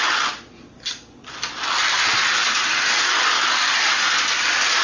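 Tyco 440-X2 HO slot car running laps on plastic track, its small electric motor and gears giving a steady high whirring chatter. The sound drops out briefly about half a second in, then resumes.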